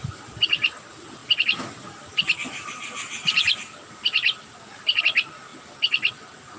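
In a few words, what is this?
myna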